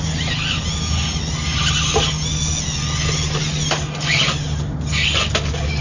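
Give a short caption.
Small electric motors and gearboxes of 1/24-scale RC rock crawlers whining in on-and-off bursts as the trucks climb over rocks, with a few sharp clicks of the trucks against stone.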